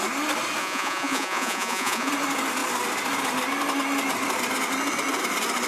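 Blendtec Designer 650 blender running steadily at speed, grinding peanuts into nut butter. Its motor hum wavers slightly in pitch.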